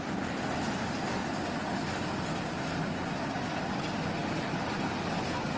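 Rice combine harvester running steadily as it works through ripe rice, its engine and machinery making a constant, even noise.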